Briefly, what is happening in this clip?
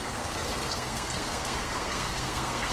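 Steady sizzle of baby king oyster mushrooms and ginger-garlic-onion paste frying in margarine and oil in a clay pot, while a thin stream of vegetarian oyster sauce is poured in.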